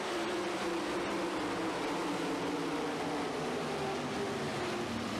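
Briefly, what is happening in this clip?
A full field of 410 sprint cars, their methanol-burning 410-cubic-inch V8s, racing past at once in a loud, continuous wall of engine noise whose pitch sags slightly as the pack goes by.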